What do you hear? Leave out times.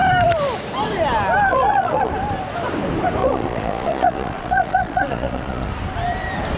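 Rafters yelling through a whitewater rapid.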